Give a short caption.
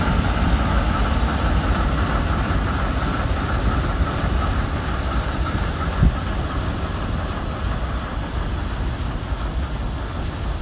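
ChME3 shunting diesel locomotive running under its six-cylinder diesel engine as it rolls past.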